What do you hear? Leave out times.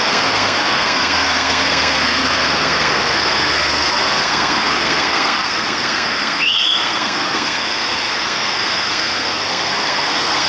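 Steady hiss of rain falling over wet ground.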